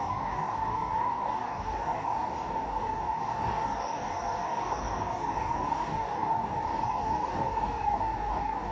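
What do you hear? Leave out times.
Heard from inside the carriage, a C151C metro train running between stations.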